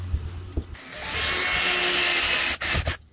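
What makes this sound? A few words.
power drill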